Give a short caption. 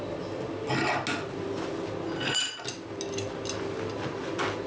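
Steel bar clinking and rattling against a bench vise's copper jaw covers as it is set upright and clamped.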